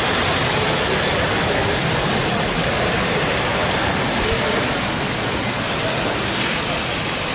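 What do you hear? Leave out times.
Steady loud rumbling din of several O-gauge model trains rolling on three-rail metal track.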